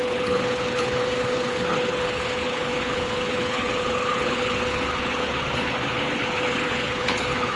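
C-profile roll forming machine running: a steady machine hum with one constant whine, and a few faint ticks.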